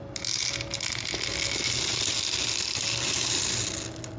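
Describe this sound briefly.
Dark chocolate chips poured into a stainless steel mixing bowl of cookie dough: a dense rattle of small hard chips hitting the dough and the metal bowl.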